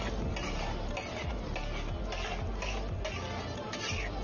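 Metal spatula scraping and stirring chopped vegetables across a large flat tawa griddle, with frying sizzle, about two scrapes a second over a steady low hum.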